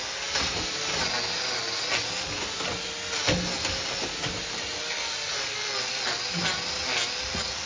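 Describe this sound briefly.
Electric angle grinder with a trimming disc grinding down the horn of a cow's hoof. The motor runs continuously, and its pitch wavers up and down as the disc bites into the hoof and eases off.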